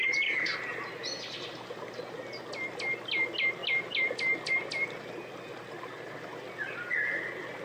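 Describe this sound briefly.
Birds singing.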